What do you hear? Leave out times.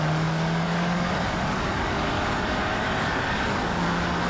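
Turbocharged 2.0-litre EA888 Gen 4 four-cylinder fitted with a Racingline cold air intake and turbo inlet, accelerating in several pulls with the engine note climbing.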